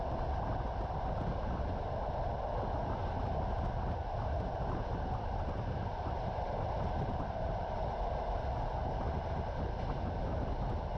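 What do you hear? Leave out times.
Passenger train running steadily along the line, heard from inside a carriage at the window: an even rumble and rush of wheels on rails, with no distinct rail-joint clicks.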